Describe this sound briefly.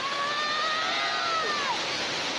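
Steady rush of water pouring down a dam's sloped concrete spillway.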